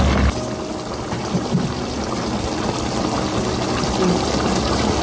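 Hilsa fish in mustard gravy simmering in a frying pan, a soft steady bubbling that grows slowly louder. The gravy is being cooked down until the oil separates, the sign that it is done. Spatulas handle the pan briefly at the start.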